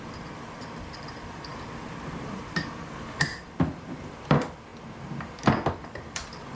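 A handful of sharp knocks and clinks from kitchen work: glass spice jars and their lids handled and set down on the worktop, and a knife on a wooden chopping board. About six of them come between about two and a half seconds in and near the end, after a quiet start.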